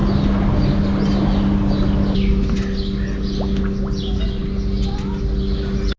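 Small birds chirping, many short high calls one after another, over a steady low hum. The sound cuts out briefly near the end.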